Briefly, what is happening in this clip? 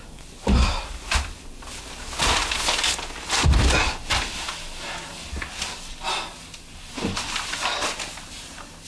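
Dull thumps in a small room, about five of them spread out.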